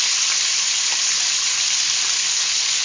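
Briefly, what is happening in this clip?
Whole fish frying in hot oil in a wok.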